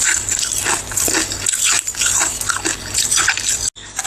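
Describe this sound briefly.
Thick freezer frost being scraped and broken up: rapid, irregular crunching.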